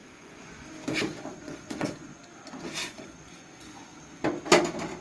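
Kitchen utensils and containers knocking and clattering as they are handled: about five sharp knocks, the loudest near the end.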